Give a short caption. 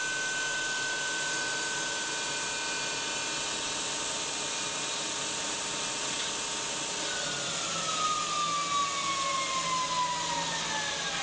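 Acer 1440V variable-speed lathe's spindle drive running at about 2,280 rpm with a steady whine of several tones.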